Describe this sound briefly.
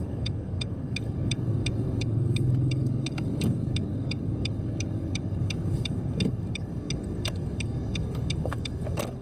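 Cabin sound of a Nissan March 1.2's three-cylinder engine and road noise in stop-and-go traffic, with a turn-signal relay ticking at an even rate.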